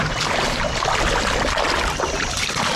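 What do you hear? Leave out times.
Irregular splashing and sloshing of water in uneven surges.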